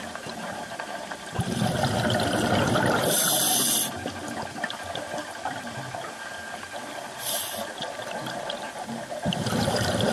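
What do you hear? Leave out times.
Scuba diver breathing through a regulator, heard underwater.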